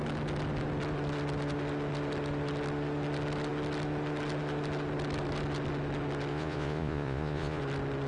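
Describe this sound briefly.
A vehicle engine running steadily under heavy rushing noise.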